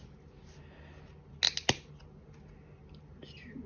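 Plastic flip-top cap of a micellar cleansing water bottle snapped open: three sharp clicks in quick succession a little under two seconds in, amid faint handling of the bottle and cloth.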